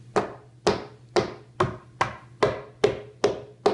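A kitchen utensil striking a stiff pizza crust against a wooden countertop: about nine sharp, evenly spaced knocks, roughly two a second, cracking the crust.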